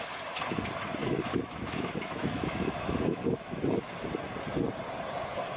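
Steam locomotive moving slowly past at low speed: a steady hiss with uneven low thumps.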